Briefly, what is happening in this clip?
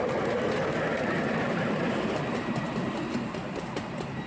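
A 7¼-inch gauge miniature steam train passing close by: wheels clicking over the rail joints as a rumble of the loco and wagons swells and fades away. After a sudden break, a short whistle sounds.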